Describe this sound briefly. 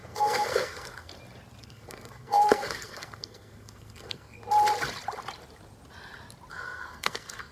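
Pool water splashed by a person's arms in an inflatable above-ground pool.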